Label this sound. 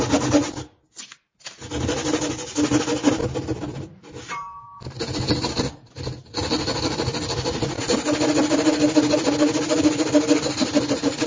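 hand saw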